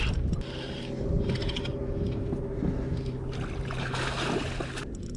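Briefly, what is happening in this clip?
Spinning reel being cranked fast, its gears whining steadily, while a hooked bass is reeled in.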